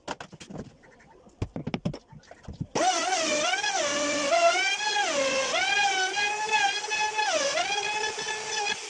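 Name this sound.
router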